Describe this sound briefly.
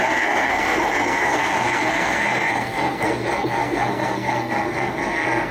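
Sound-decoder steam locomotive of a Märklin H0 model of the DB class 01, played through its small built-in speaker.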